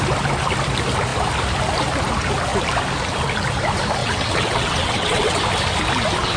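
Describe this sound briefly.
Steady running water, a trickling garden stream.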